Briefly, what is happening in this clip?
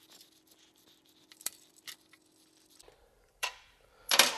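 Thin aluminium factory skid plate being worked loose and taken off the underside of a Harley-Davidson Pan America's engine. Faint scattered ticks.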